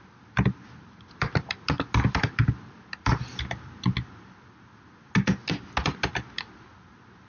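Typing on a computer keyboard: irregular bursts of keystroke clicks, with a pause of about a second past the middle.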